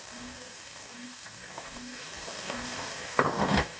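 Sliced carrots sizzling in a hot stainless steel pot, a steady frying hiss. A brief louder noise comes near the end.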